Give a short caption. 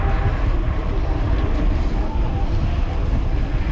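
Steady wind rumble buffeting the microphone of a camera on a moving bicycle.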